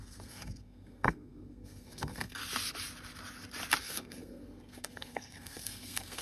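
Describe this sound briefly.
Paper pages of a thick handmade journal being turned and handled: faint rustling and crinkling, with a few sharp paper snaps or taps.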